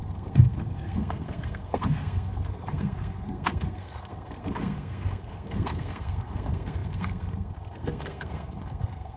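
Boat riding on the open sea: an uneven low rumble of wind and water against the hull, with a faint steady hum underneath and a few light knocks.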